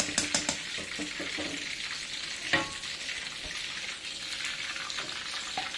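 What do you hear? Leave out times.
Instant noodles boiling in a small saucepan on a gas stove.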